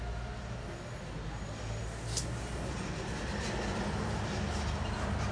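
Low, steady engine hum, slowly growing a little louder, with a single sharp click about two and a half seconds in.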